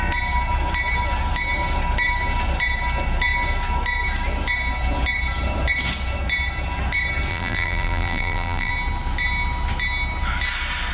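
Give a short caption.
Small diesel locomotive USS 45 running past at low speed, its engine rumbling steadily while the wheels click over the rail joints.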